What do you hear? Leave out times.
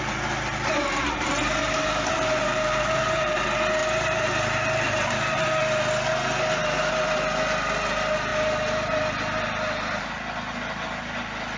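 Small petrol engine of a walk-behind lawn corer running steadily as it works across the turf pulling plugs.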